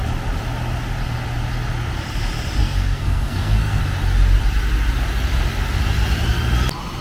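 Diesel engines of a DB Class 643 (Bombardier Talent) railcar with a low, steady rumble as the train pulls away. The rumble eases a little about six and a half seconds in.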